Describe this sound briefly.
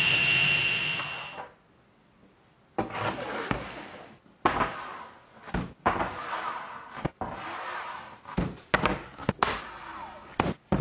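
Table saw running with a steady high whine, its blade crosscutting red oak boards on a sled.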